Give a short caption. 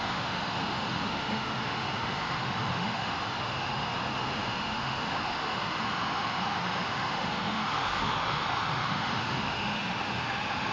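Corded half-inch variable-speed hammer drill, used as a plain drill, turning a high-speed-steel step bit into steel angle while a compressed-air blow gun sprays the bit to keep it from overheating.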